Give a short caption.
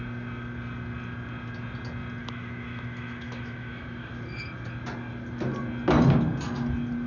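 Steady hum.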